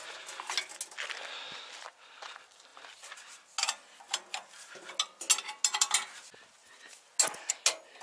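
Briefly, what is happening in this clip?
Metal clanking and scraping as the aluminium loading ramps and a lashing chain are handled on the trailer's steel deck.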